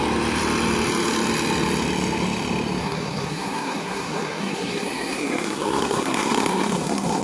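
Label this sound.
go-kart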